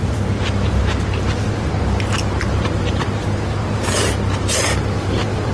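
A person slurping ramen noodles, with two loud slurps about four and four and a half seconds in. Small clicks and smacks of eating are heard between them, over a steady low hum.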